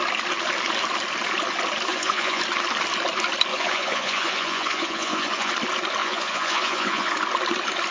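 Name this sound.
stream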